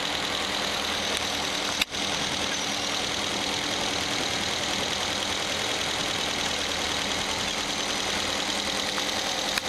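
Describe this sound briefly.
A boat engine idling steadily.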